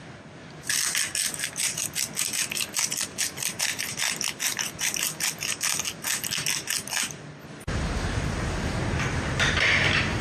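Hand-twisted salt grinder grinding salt in a quick run of clicks, about five a second, for some six seconds. It then gives way abruptly to a steady hiss with a single knock near the end.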